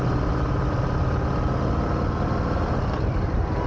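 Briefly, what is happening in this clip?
2021 Harley-Davidson Sport Glide's Milwaukee-Eight 107 V-twin engine running steadily under way, with road noise.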